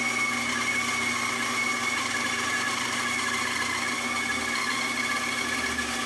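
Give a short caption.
A 1 HP benchtop band saw running with a steady whine as its blade rips a round wooden branch lengthwise.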